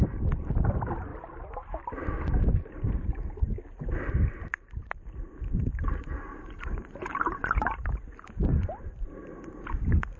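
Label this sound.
water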